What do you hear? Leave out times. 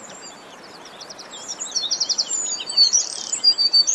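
Small birds chirping and trilling, many calls overlapping over a soft hiss.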